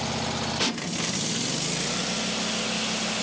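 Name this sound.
sawmill engine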